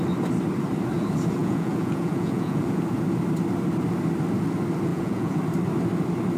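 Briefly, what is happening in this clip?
Steady, low drone of a jet airliner's engines and rushing air, heard from inside the passenger cabin during the descent on final approach.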